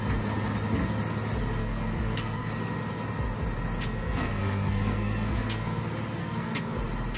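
Morbark 3400XT Wood Hog tracked horizontal grinder running under load as logs are fed in: a steady heavy engine drone with occasional sharp knocks.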